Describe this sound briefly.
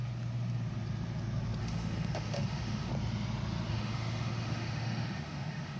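A low, steady engine hum.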